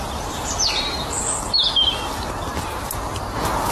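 A small bird chirping a few times, short high whistles that drop in pitch about one and two seconds in, over a steady hiss of outdoor background noise.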